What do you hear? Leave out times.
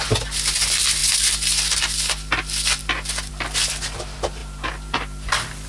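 Plastic packaging and bubble wrap being handled and unwrapped.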